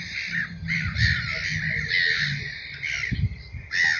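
A flock of gulls calling in flight, many short harsh calls overlapping, faint. There is a low rumble underneath.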